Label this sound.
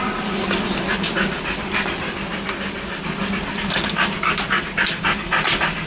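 puppy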